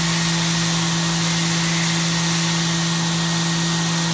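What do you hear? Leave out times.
CNC milling machine running steadily while machining aluminium: a constant spindle hum over an even hiss, with no change in speed.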